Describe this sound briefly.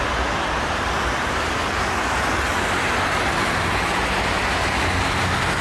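Steady traffic noise from a busy multi-lane highway, tyres hissing on the wet road.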